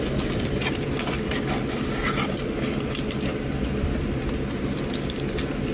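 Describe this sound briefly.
Cardboard trading-card box being handled and its top flap opened: scattered light clicks and rustles.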